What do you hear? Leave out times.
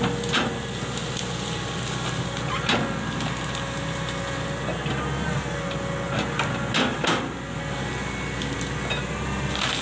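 Hitachi crawler excavator's diesel engine running steadily as its bucket and boom push into brush and small trees, with repeated sharp cracks and snaps of breaking branches and wood.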